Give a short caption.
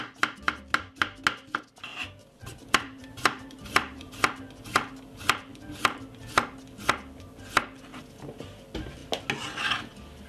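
Kitchen knife slicing a cucumber on a wooden chopping board.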